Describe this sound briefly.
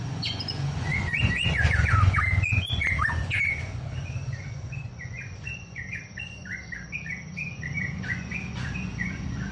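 White-rumped shama singing: varied whistled phrases.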